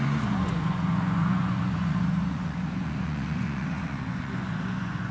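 Motor vehicle engine running steadily, its pitch dropping a little about half a second in, over a steady rush of road noise.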